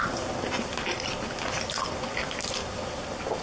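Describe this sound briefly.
A person chewing a mouthful of tender pot roast beef: faint, scattered mouth clicks and smacks.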